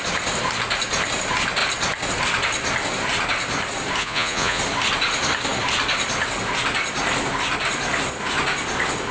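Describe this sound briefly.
Fully automatic open-cam paper cup making machine running, its cam-driven forming turrets and feed mechanism clattering in a fast, steady stream of clicks.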